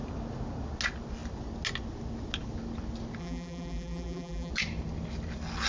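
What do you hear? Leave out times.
Ring-pull sardine tin being opened by hand: several sharp metallic clicks.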